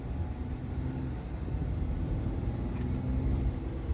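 BMW X5 driving, heard from inside the cabin: a steady low engine and road rumble, the engine note climbing slightly in the second half.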